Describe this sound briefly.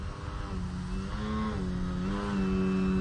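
Electric motor and 16x7 propeller of an Extreme Flight 60-inch Extra NG aerobatic RC plane in a nose-up hover, a pitched buzz that swells and dips with quick throttle changes.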